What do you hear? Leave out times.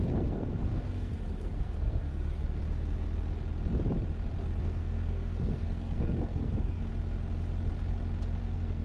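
Tractor engine running steadily: a loud, even low drone with a constant hum over it, and a few brief knocks now and then.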